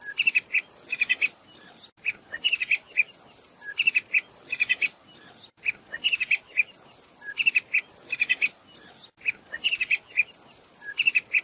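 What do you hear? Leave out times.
Sharp-tailed tyrant (Culicivora caudacuta) singing.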